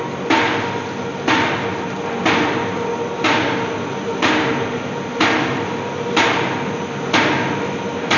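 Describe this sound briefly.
Cardboard sheet-cutting machine running.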